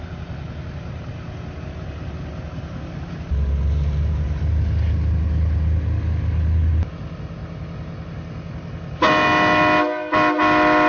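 Aftermarket train horn on a lifted GMC Sierra 2500HD Denali sounding two loud blasts, a chord of several tones, each about a second long with a short break between. Before the blasts there is a low rumble.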